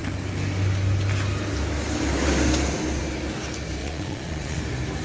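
A steady low rumble, loudest about one to three seconds in.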